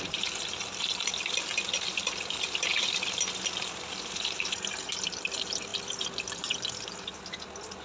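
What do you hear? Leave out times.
Flour-coated chicken pieces sizzling and crackling as they deep-fry in hot oil in a wok.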